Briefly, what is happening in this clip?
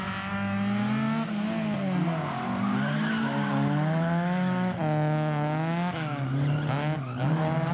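Vauxhall Astra GSi Group N rally car's four-cylinder engine driven hard, its note climbing repeatedly under acceleration and dropping sharply at each gear change and lift for a corner.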